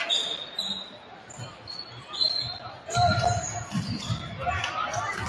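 A basketball being dribbled on a hardwood gym floor, bouncing repeatedly from about halfway through. Sneakers squeak on the court.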